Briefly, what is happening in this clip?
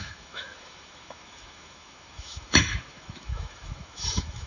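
Hand digging with a shovel in stony soil: a handful of sharp strikes of the blade into earth and stones, with stretches of low scraping and dirt being worked loose in between.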